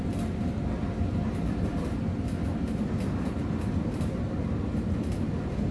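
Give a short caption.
Interior running noise of a Korail 331000-series electric commuter train cruising between stations: a steady rumble of wheels on rail with scattered clicks.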